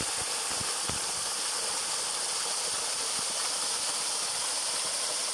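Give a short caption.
Small waterfall pouring over rock into a pool: a steady rush of falling, splashing water.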